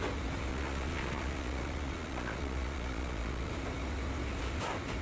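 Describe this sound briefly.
Commercial kitchen background: a steady low hum of ventilation.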